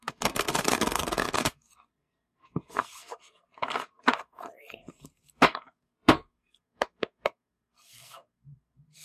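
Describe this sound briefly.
A new, stiff oracle card deck being shuffled by hand.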